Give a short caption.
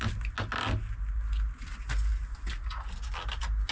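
Scattered light knocks and clicks.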